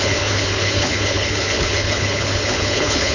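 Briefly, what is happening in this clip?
Steady low hum with an even hiss, broken only by a few faint ticks: room tone.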